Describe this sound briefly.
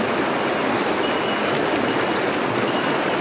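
Fast-flowing creek rushing steadily over rocks and through whitewater. Faint, short, high single notes of bell miners (bellbirds) sound now and then over the rush.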